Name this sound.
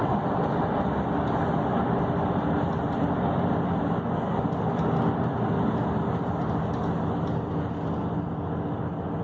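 vehicle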